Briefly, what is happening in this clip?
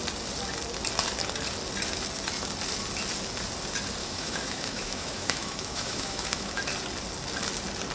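Diced Kobe beef sizzling steadily on a hot flat iron teppan griddle, with scattered sharp clicks throughout.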